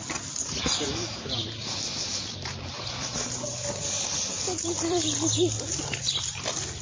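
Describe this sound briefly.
Indistinct voices talking, with birds chirping throughout.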